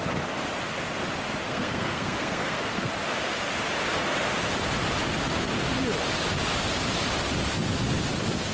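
Heavy ocean surf breaking and crashing against shoreline rocks: a loud, continuous roar of whitewater that swells as a large wave breaks over the rocks about halfway through. Wind buffets the microphone.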